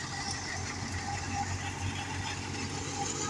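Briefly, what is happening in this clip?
Belt-driven wheat thresher running steadily while threshing wheat, powered by a tractor, with a steady low engine hum.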